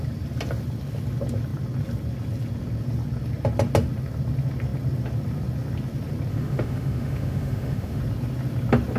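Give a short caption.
Oyster-sauce broth with carrot and wood ear mushroom bubbling in a wok as it comes to the boil, over a steady low rumble. A wooden spatula knocks against the pan several times as it stirs.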